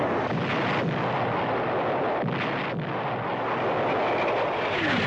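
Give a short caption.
Battle sound of continuous gunfire and artillery explosions.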